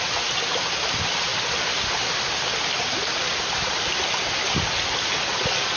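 Steady rushing of running water, with a couple of soft low thumps from hands pressing minced pork into bitter melon rings; the clearest thump comes about four and a half seconds in.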